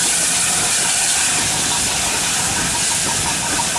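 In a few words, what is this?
steam locomotive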